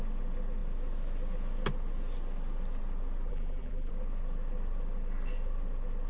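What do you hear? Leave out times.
Steady low road and engine rumble of a car driving, heard from inside the cabin.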